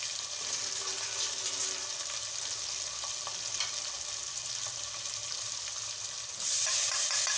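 Ground spices frying in hot oil in an aluminium pot: a steady sizzle with a few scrapes and taps of the stirring spoon. About six and a half seconds in, the sizzle jumps much louder and crackles rapidly as more is poured into the hot oil.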